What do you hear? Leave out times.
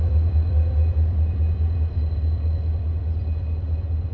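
SSR CLP-class diesel-electric locomotives, EMD two-stroke V12 engines, running as the train pulls away slowly. Their deep, steady engine rumble gradually fades.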